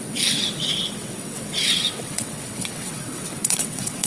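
A bird calls twice, short and high, in the first half; near the end come a few sharp clicks as a thin asparagus spear is snapped off by hand.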